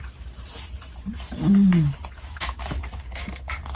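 A person gives a short falling "mm" of enjoyment while tasting candy, then plastic candy packaging crinkles and clicks in quick, irregular crackles as it is handled.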